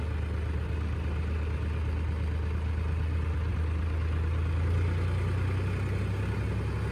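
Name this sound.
tractor engine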